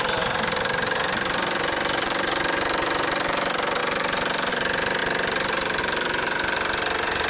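Electric impact wrench hammering steadily with very rapid knocks as its socket drives a nut down a bolt; it gets louder near the end.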